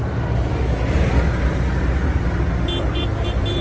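Old diesel tractors driving past close by, a David Brown first and then a blue tractor, their engines running with a steady low sound. About three seconds in, a string of short high-pitched beeps starts over the engines.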